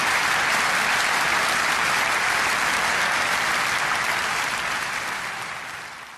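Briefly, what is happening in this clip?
Applause from a large crowd, dense and steady.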